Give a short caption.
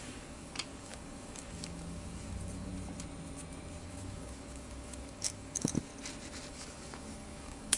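Screwdriver and fingers working on the metal shroud of a Dell 1704FPVt LCD monitor: a handful of small, sharp metallic clicks and ticks spread out over a faint background.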